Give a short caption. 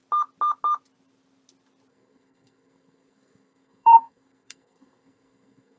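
Uniden BCD536HP scanner giving key-press beeps as the DMR unlock key is keyed in: short higher beeps in quick runs of two to six.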